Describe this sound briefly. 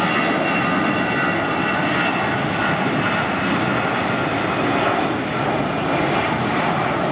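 Airbus A320-214's twin CFM56-5B turbofans at takeoff thrust: a loud, steady rush of jet noise through the takeoff roll, lift-off and climb-out.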